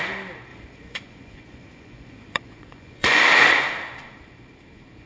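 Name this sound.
gunshot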